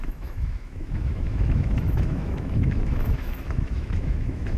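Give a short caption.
Mountain bike riding down a dirt trail: wind buffeting the microphone over the rumble of the tyres.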